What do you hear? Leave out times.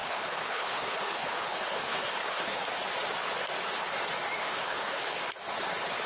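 Steady rushing of running water.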